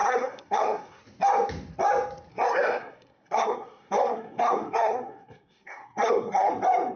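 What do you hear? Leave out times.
Dog barking.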